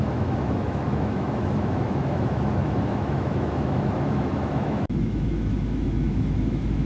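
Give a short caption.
Steady in-flight cabin noise of a Boeing 737-800.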